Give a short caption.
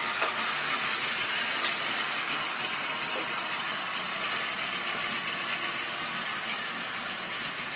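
Model railway train running round the track: a steady whirr of motor and wheels on the rails, with a few sharp clicks over rail joints.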